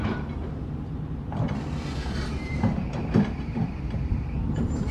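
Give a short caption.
Tracked hydraulic excavator's diesel engine running.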